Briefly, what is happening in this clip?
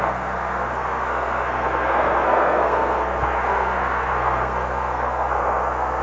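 A motorboat running at speed across open water.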